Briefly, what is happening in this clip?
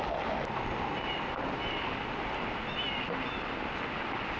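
Car driving on a dirt road.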